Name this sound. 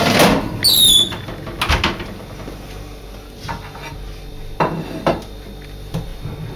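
roasting tray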